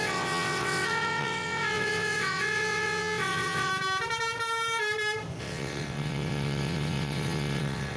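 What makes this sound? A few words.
bus horn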